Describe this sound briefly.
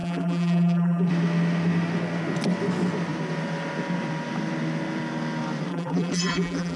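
Steady hum of a boat motor running.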